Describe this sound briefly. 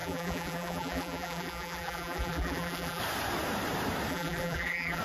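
Small surf waves washing up the beach in a steady rush, with wind buffeting the microphone and distant beachgoers' voices.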